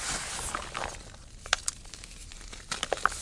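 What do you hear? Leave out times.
Thin slabs of gym chalk crumbled and crushed by hand into loose powder.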